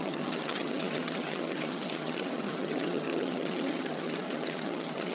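Snowstorm ambience: a steady rustling hiss of wind and falling snow, with faint irregular ticks scattered through it.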